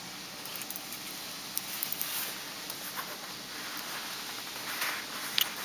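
Aquarium pump running: a steady low hum under an even hiss, with a few light clicks.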